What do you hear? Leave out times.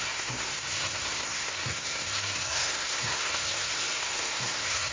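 Raw chicken pieces sizzling as they go into hot mustard oil and ghee with fried onions in a kadai.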